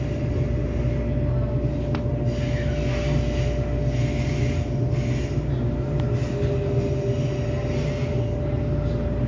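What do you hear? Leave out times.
Commuter train heard from inside the car while running along the line.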